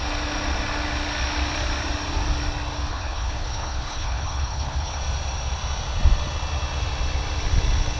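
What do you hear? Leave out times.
Align T-Rex 550E electric RC helicopter in flight: the rotor and brushless motor make a steady whine whose pitch sweeps up and down as the helicopter moves about. A low rumble of wind on the microphone lies under it.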